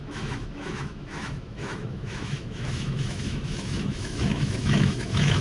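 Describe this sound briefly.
Automatic car wash heard from inside the car.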